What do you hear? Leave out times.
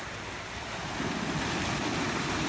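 Atlantic surf breaking on a rocky shore.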